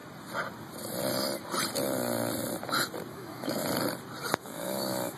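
English bulldog snorting through its short nose, several pitched snorts in a row over a few seconds, with two sharp clicks, one near the start and one about four and a half seconds in.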